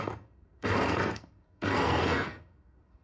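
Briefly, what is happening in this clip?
Silver Crest electric meat and vegetable chopper run in four short pulses.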